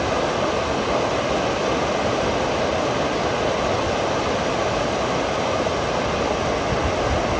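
Shallow, rocky mountain river rushing over rapids: a steady, even rush of water.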